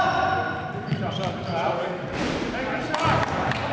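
Basketball game sounds in a gym hall: the ball bouncing on the hardwood floor, players calling out, and short high squeaks from sneakers.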